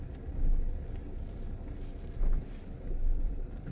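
Low rumble of a car driving, heard from inside the cabin, with wind buffeting the microphone in three louder swells.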